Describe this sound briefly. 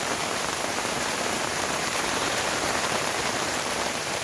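Heavy rain falling.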